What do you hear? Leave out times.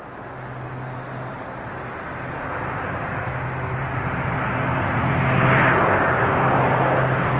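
Lockheed C-130J Super Hercules turboprop engines and propellers droning as the aircraft flies low overhead. The drone grows louder.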